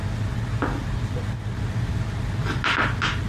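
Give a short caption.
Chef's knife slicing a red onion on a plastic cutting board: several separate knocks of the blade on the board.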